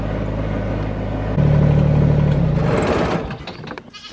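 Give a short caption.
Compact tractor engine running steadily under the operator's seat while the tractor drives with a loaded front bucket.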